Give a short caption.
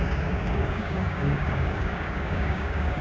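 Tornado wind: a steady low rumbling roar with gusty wind rushing over the phone's microphone.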